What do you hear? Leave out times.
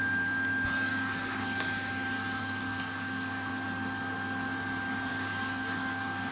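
Rotel U62.5 cylinder vacuum cleaner's 550-watt motor running steadily with a high whine while it sucks debris off carpet, with a few short rattles as bits go up the wand.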